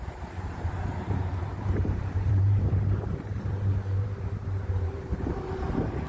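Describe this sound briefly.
Wind buffeting the microphone, a fluctuating rumble over a steady low hum.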